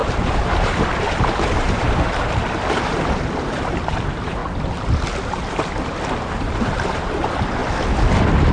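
Wind buffeting the microphone over small sea waves washing and splashing against the rocks of a breakwater, louder near the end.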